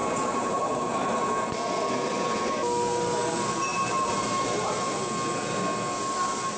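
CNC milling machine cutting a metal part under flood coolant: a steady, loud mix of cutting noise and coolant spray hiss, with a constant high whine from the spindle. A lower steady tone joins in briefly about two and a half seconds in.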